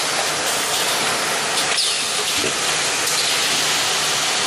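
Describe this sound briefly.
Automatic toilet-paper single-roll packing machine running: a steady mechanical whir and hiss, with irregular sharp clicks and clacks from its moving parts.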